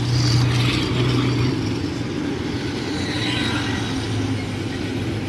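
Auto-rickshaw engine running steadily as it drives along, heard from inside with road noise, with a quick clatter of knocks at the very end.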